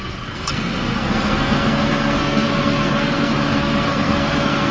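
Honda Fit's four-cylinder engine idling; about half a second in, a sharp click as the AC compressor's magnetic clutch engages on the bypassed pressure switch. Then a steady hum with a whine that rises briefly and holds as the compressor runs, the sign that the compressor itself works and the pressure switch was the fault. The hum fades near the end.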